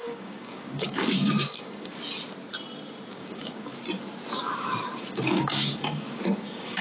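A cardboard shipping box being worked open by hand: scattered scrapes, clicks and rustles of cardboard and packing tape, after a short squeak-like tone at the start.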